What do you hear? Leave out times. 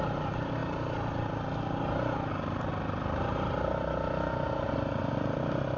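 Sport ATV's engine running under throttle on the ride, heard from a camera mounted on the quad.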